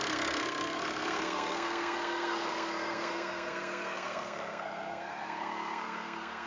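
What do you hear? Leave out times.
A homemade go-kart's lawn mower engine running at speed as the kart drives back and forth.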